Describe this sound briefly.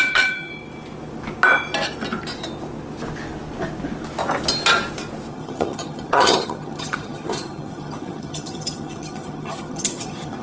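Metal kitchenware clinking as dry ingredients are measured.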